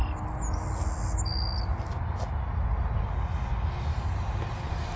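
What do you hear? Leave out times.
Electric motor and propeller of an E-flite Hawker Hurricane RC warbird flying at about half throttle.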